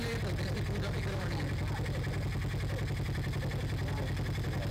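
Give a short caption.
Harley-Davidson X440's single-cylinder engine idling steadily close by, a loud even low drone, with people's voices over it.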